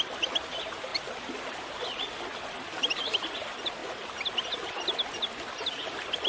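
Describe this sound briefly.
Small songbirds chirping, many quick high chirps scattered throughout, over a steady hiss like running water.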